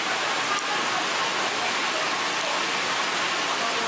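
Steady rushing noise like running water, with faint voices in the background.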